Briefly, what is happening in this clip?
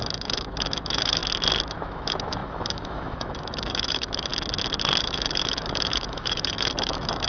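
A car driving along: steady road and wind noise with the engine running underneath, and a thin steady high tone over it that cuts out for moments now and then.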